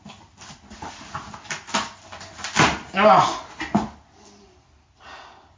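Cardboard shipping box being pulled open by hand: light crackling and rustling of the cut packing tape and flaps, with one sharp crack about two and a half seconds in.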